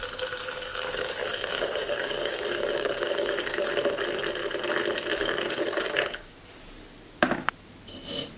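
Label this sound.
pouring liquid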